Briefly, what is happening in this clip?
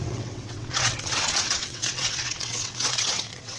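Newspaper crinkling and rustling in irregular bursts as hands roll it around a fig air-layer seedling.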